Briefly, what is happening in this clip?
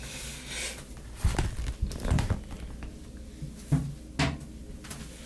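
Scattered clicks and knocks over a faint steady low hum.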